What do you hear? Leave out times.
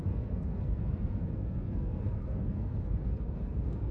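Steady road and engine noise inside a car cruising at highway speed: a constant low rumble with no separate events.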